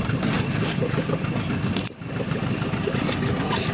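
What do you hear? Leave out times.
Water splashing and slapping as a hooked grass carp thrashes at the boat's side.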